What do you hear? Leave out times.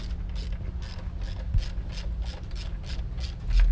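Hand ratchet clicking as the intake manifold bolts are loosened.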